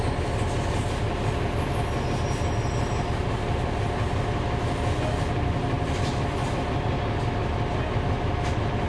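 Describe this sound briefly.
A 2012 NABI 40-SFW transit bus's Cummins ISL9 diesel engine running steadily with road rumble, heard from aboard the bus.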